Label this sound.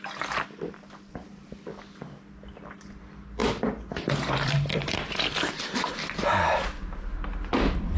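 plastic bottle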